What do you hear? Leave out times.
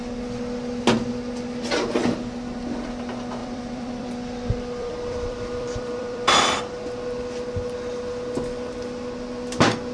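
Wire-feed welding arc sizzling steadily while the differential gears of a lawn-mower transaxle are welded to lock them.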